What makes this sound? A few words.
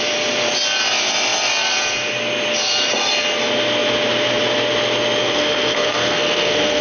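table saw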